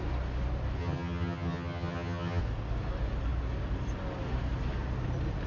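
A vaporetto water bus's diesel engine running with a steady low hum.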